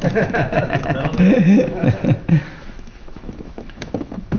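Indistinct talking, with a few sharp clicks about four seconds in as hands work a wire connector under the kayak's side rail.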